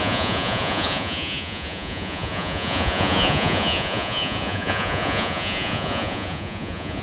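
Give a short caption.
Small waves washing onto a sandy beach: a steady rushing wash that swells and eases.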